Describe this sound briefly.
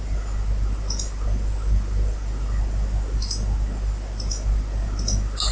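Computer mouse buttons clicking, faint and high-pitched, about seven clicks scattered at irregular intervals with some in quick pairs, over a low steady hum.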